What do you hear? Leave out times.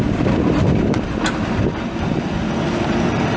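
Vintage tram with a trailer car rolling past close by.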